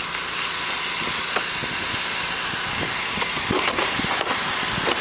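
Steady background street noise, with a few sharp clicks and knocks about three and a half to four and a half seconds in as the jump-starter box and its clamps are handled at the battery.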